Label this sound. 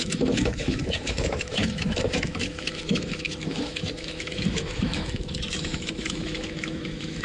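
handling noise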